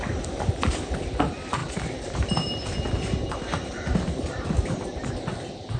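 A pony's hooves clip-clopping on stone paving at a walk: faint, irregular hoof knocks.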